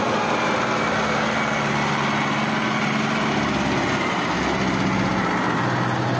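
Fiat farm tractor's diesel engine running steadily at working speed, its pitch shifting about halfway through; the sound fades out near the end.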